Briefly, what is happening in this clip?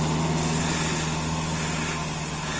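A GAZ Sobol 4x4 van's engine running steadily as it drives through deep snow, growing gradually fainter as it pulls away.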